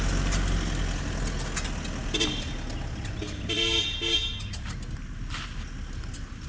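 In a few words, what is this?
vehicle engine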